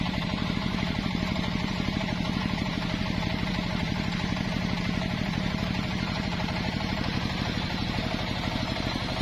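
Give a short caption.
Engine of a mobile circular sawmill running steadily while the circular saw blade cuts lengthwise through a jowar log.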